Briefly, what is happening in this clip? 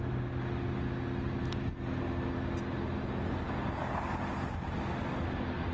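Boeing 747-400's four GE CF6-80C2B1F turbofan engines at approach power.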